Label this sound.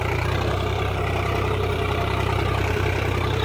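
tractor engine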